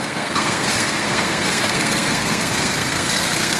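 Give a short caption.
Steady street traffic noise for the first part. After a sudden cut, a steady hiss of stir-frying over a gas burner.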